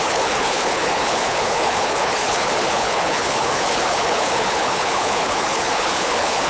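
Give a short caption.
Twin jet engines of an F/A-18 Super Hornet run at full power on the carrier catapult ahead of a launch.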